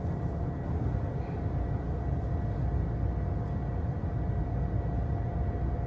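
Wall-mounted electric fan running, its airflow buffeting the microphone as a steady low rumble, with a faint steady hum over it.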